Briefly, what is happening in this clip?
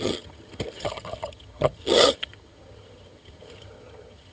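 Handling noise: irregular knocks, clicks and rustles of a camera mount and riding gear being handled up close, with no engine running.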